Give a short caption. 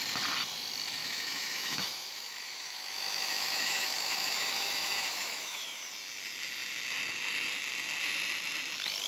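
Handheld high-speed rotary tool with a wire-brush bit scrubbing rust off an old wrench: a steady high whine over the scratch of the brush on the metal.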